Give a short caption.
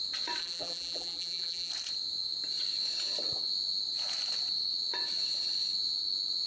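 A metal spoon scrapes and taps against a steel plate and pan as a dry roasted coconut-and-lentil mixture is tipped out, in short scattered scrapes and clicks. Under them a steady high-pitched tone carries on unbroken.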